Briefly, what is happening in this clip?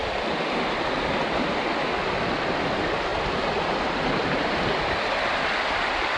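Shallow river water rushing steadily over rocks and through small rapids.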